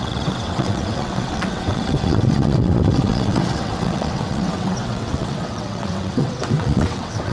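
Vehicle engine running steadily with road noise while driving, a low drone that swells to a louder rumble about three seconds in.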